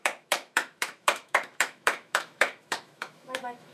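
Hand clapping in an even rhythm, about four claps a second, stopping a little after three seconds in.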